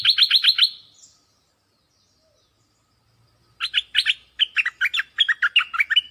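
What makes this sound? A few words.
bulbul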